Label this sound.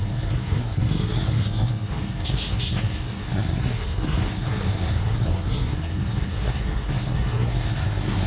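motorcycle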